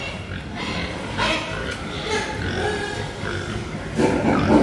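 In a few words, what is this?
pig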